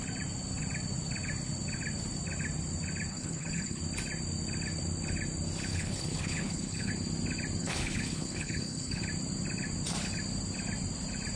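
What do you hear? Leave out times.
Insects calling steadily.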